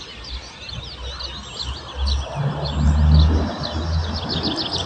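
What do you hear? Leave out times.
Hand squishing and kneading a raw minced-meat, rice and herb filling in an enamel bowl, with birds chirping in rapid trills throughout.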